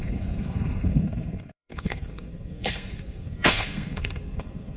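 A single loud shot from a hand-held fish-hunting gun fired at fish in the water about three and a half seconds in, preceded by a sharp click about a second earlier. Wind rumbles on the microphone in the first part, with a steady high insect whine underneath.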